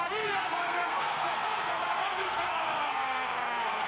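TV commentator's long drawn-out goal call, one held shout slowly falling in pitch, over a cheering stadium crowd.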